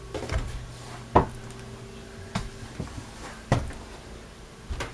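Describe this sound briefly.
Footsteps and knocks of someone walking on the floor of a fifth-wheel travel trailer: about ten irregular knocks and clicks.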